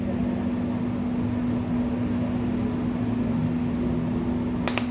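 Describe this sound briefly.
A running air fryer gives a steady electric hum throughout.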